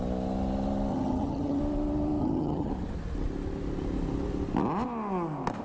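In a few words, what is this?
motorcycle engine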